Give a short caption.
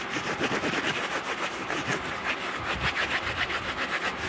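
Gloved hands rubbing and brushing right against the microphone.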